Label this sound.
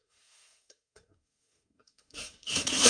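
power tool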